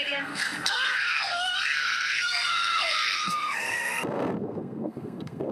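A person's voice rising into a loud, long, high-pitched scream held for about three seconds, which cuts off suddenly. A steady noisy rush follows near the end.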